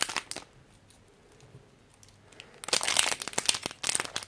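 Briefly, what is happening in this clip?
Crinkly plastic wrapper of a Sonomanma gum packet being handled and cut open with scissors: four bursts of crackling with quiet gaps between.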